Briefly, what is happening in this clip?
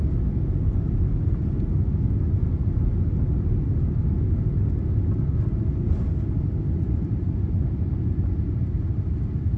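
Boeing 787-8 Dreamliner on its takeoff roll at full thrust, heard from inside the cabin.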